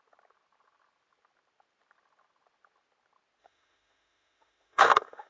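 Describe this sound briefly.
Muffled knocks, clicks and rubbing noises heard underwater through a camera's waterproof housing.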